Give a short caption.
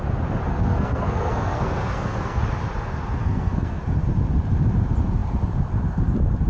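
Wind buffeting the microphone of a bike-mounted action camera while cycling.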